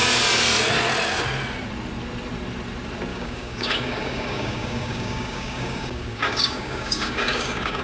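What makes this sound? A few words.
power tools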